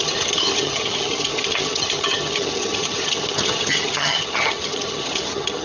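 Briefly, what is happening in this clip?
Bok choy frying in sesame oil in a pan: a steady sizzle, with a utensil stirring and clicking against the pan now and then.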